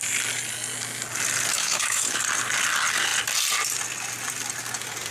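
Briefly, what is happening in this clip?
Small battery-powered toy school bus running along flexible plastic snap-together track.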